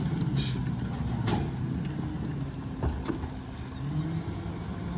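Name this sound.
garbage truck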